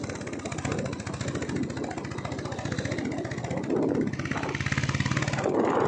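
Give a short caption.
A vehicle driving along a paved mountain road: steady engine and road noise.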